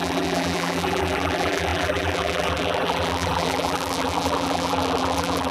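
RYOBI 40-volt brushless 20-inch battery lawn mower running while mowing grass: a steady electric motor hum over a rushing noise.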